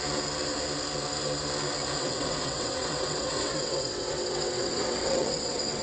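XAircraft DIY-Hexa hexacopter's six electric motors and propellers buzzing steadily in flight, a chord of steady tones whose pitch wavers slightly as it manoeuvres.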